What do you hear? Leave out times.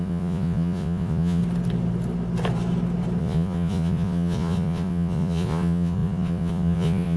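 A steady low hum in the background, with a few soft taps and rustles from hands pressing and fitting EVA foam pieces onto a doll head.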